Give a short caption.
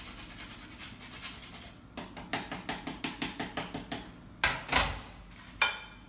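Fresh horseradish root grated on a flat metal hand grater.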